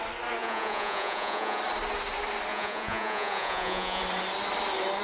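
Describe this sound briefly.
Central vacuum running with its electric beater-bar power head pushed back and forth over a mat, switched on from the newly replaced handle switch: a steady rushing whine whose pitch wavers a little with each stroke. The vacuum is working again and picking up stones and debris.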